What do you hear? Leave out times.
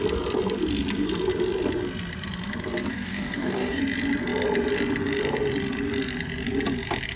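Small electric motor of an HO-scale brass model railcar, whining steadily as it runs on the track, with a wavering lower hum that rises and falls and scattered sharp clicks. The owner says the railcar is running badly and noisily here.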